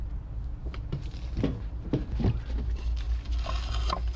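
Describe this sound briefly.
Scattered metal knocks, clanks and scrapes from a 1942 Farmall M engine's cylinder head and parts being worked loose and lifted off the block, over a steady low rumble.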